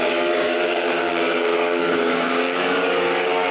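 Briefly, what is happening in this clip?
Three speedway bikes' 500 cc single-cylinder methanol engines racing round the track, their pitch rising and falling as they go through the bends and straights.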